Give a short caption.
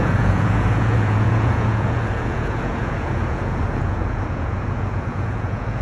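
Road traffic.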